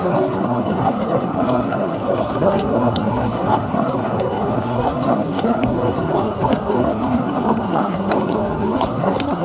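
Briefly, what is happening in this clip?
GE dishwasher running through its wash cycle: a steady churn of water spraying and sloshing inside the tub over a low, even hum.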